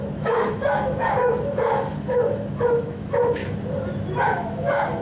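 Dog barking repeatedly: about a dozen sharp barks roughly half a second apart, with a short pause around three and a half seconds in, over a steady low hum.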